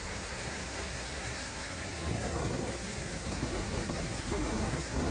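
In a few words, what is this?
floodwater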